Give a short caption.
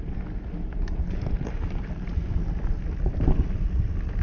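Mountain bike riding over a rough dirt trail, heard from a camera on the rider: steady wind rushing on the microphone and tyre rumble, with scattered sharp clatters and knocks from the bike jolting over bumps.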